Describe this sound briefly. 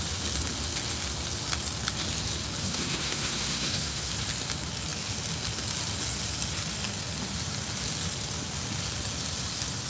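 Pork loin chops sizzling steadily on the grate over a charcoal fire, with a few faint pops.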